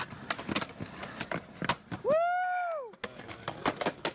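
Skateboards snapping and clacking on concrete, with repeated sharp pops and landings. About halfway through, a loud high-pitched squeal rises and then falls in pitch, lasting just under a second.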